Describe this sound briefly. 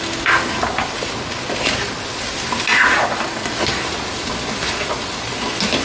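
Diced potato, carrot and onion frying and being stirred in a nonstick wok with a plastic spatula, with scattered knocks and scrapes of the spatula against the pan.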